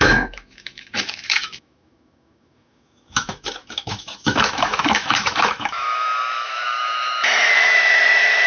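A whisk clattering rapidly against a stainless-steel bowl while beating egg yolks, after a couple of sharp knocks. Then an electric hand mixer whipping batter, a steady motor whine that steps up in pitch and loudness partway through.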